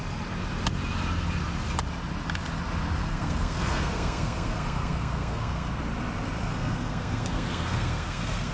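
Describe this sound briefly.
Road traffic running steadily, with irregular sharp knocks from a large knife chopping into palmyra palm fruits.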